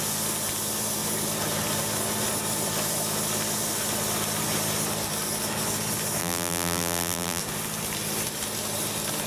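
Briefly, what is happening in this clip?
Warthog hydrojetting nozzle blasting water at about 4,000 PSI through a 4-inch acrylic pipe packed with debris, making a steady hiss as it cuts through the blockage and scours the pipe walls. A steady low hum from the jetting machine runs underneath.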